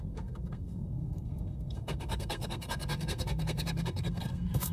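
Scratcher tool scraping the coating off a scratch-off lottery ticket in short strokes, scattered at first, then rapid and steady from about two seconds in.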